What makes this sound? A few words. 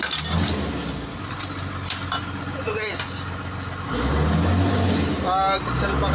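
engine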